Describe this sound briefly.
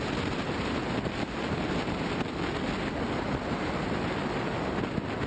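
Steady wind rush on a helmet camera's microphone while riding a Ducati Multistrada at road speed, with the motorcycle's engine running under it.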